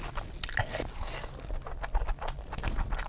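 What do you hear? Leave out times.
Close-miked chewing of a mouthful of biryani and curry: a dense, irregular run of wet mouth clicks and smacks.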